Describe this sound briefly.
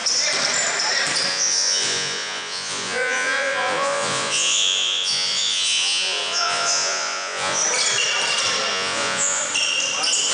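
Sounds of a basketball game in a large gym: a ball bouncing on the wooden court, with players' voices calling out, echoing in the hall.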